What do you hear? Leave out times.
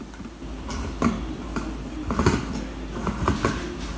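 Cans of beans being opened and handled.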